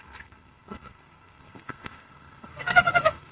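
A day-old pygmy goat kid bleats once about three seconds in: a short, high, quavering cry. Faint small clicks come before it.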